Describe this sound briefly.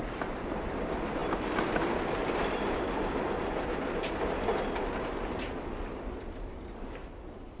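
An elevated train passing close by, its wheels clattering over the track, with a few sharp clacks.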